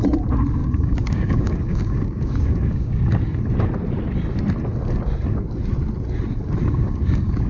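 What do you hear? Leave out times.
Wind buffeting the microphone over the rumble and rattle of a cyclocross bike ridden over rough ground.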